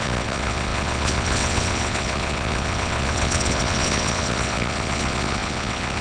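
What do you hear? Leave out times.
Old tractor's engine running steadily as the tractor drives along, a constant low hum.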